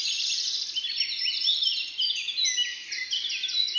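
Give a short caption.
Songbirds singing and calling together: a dense, unbroken chorus of chirps and rapid trills.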